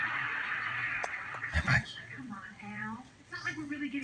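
A baby making coos and gurgling vocal sounds with a teether in its mouth, with a soft thump just before two seconds in.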